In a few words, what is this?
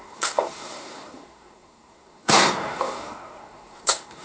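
revolver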